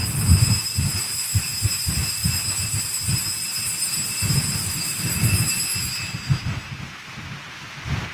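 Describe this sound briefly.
Altar bells ringing at the elevation of the host after the words of consecration.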